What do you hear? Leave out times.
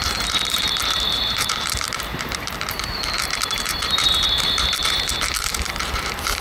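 Recorded bird-chirp guidance sound from a Japanese station's speakers.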